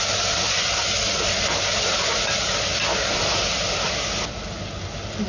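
Broken wheat frying with cashews and raisins in a pressure cooker pan, sizzling steadily while a slotted steel spoon stirs and scrapes through it, with light clicks of the spoon against the pan. The sizzle drops away suddenly near the end.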